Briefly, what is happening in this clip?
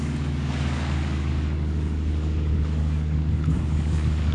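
An engine drones at one steady, unchanging pitch.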